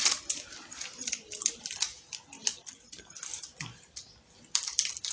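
Light scattered rustling and small clicks from close-up handling, with a louder rustle at the start and another near the end.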